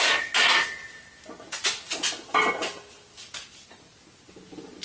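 A man's sharp, forceful breaths, two in the first second, as he braces under a loaded barbell for a back squat, followed by a few fainter short breaths and small knocks that die away.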